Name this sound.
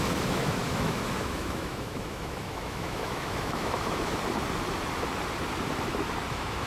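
sea waves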